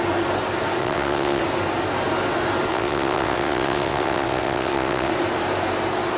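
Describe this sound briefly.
Rome Metro Line C train running steadily along the track, heard from inside the front car: an even running and rail noise with a constant hum.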